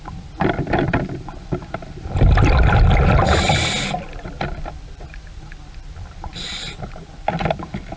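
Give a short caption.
Water sloshing and rushing against a camera held at and under the water's surface.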